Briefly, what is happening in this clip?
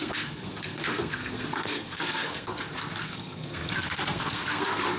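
Fork dough mixer kneading a large batch of bread dough with ice cubes in a stainless steel bowl: the machine runs steadily under constant irregular slaps and squeaks of the dough.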